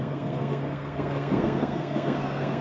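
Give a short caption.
Motorbike engine running steadily at cruising speed.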